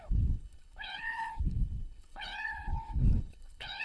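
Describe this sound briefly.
A looped cat-meow sound.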